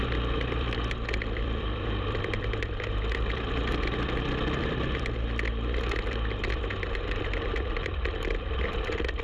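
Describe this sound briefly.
Honda TRX450 ATV's single-cylinder four-stroke engine running steadily as the quad is ridden along a dirt trail, loud and close to the handlebar-mounted microphone.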